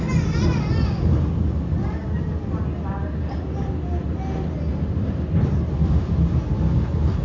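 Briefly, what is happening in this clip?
New York City subway train running through a tunnel, heard from inside the car: a loud, steady low rumble of wheels on rails.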